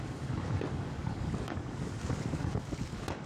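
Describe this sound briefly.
Fireworks display.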